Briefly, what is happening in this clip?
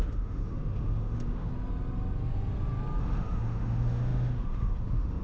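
Car engine and road noise heard inside the cabin while driving: a steady low rumble.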